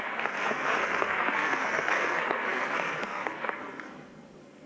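Audience clapping in a hall: dense applause that holds for a few seconds, then dies away about three and a half seconds in.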